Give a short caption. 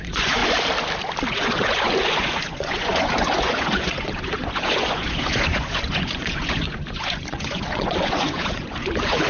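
Double-bladed kayak paddle dipping and splashing in sea water, with water washing along the kayak's hull.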